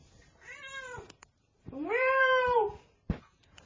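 A domestic cat meowing twice: a fainter meow about a second in, then a louder, longer one that rises and falls in pitch. A brief click follows near the end.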